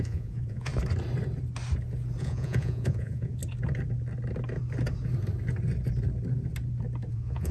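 Small clicks and scrapes of hands handling electrical wires and plastic wire nuts in a metal junction box, with a sharper click about three seconds in, over a steady low hum.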